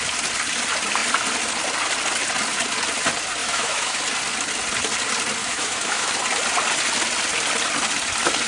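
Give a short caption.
Water gushing from an open tap on a plastic pipe into a large aluminium basin.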